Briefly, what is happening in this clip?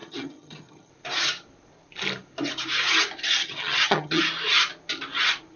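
Powdered caustic soda and soda ash scooped with a plastic scoop and poured and stirred into a steel tank of water: a series of short, gritty scrapes and rustles.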